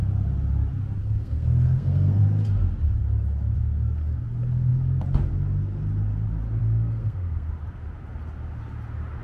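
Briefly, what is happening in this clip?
Road traffic passing on a city street.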